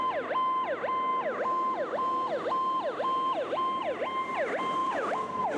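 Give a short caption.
Fire engine siren sounding.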